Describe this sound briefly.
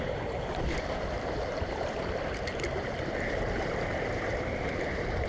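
Creek water rushing steadily over a shallow rocky riffle.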